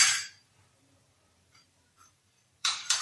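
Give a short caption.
Short clatters and scrapes of kitchen utensils or dishes, in three groups.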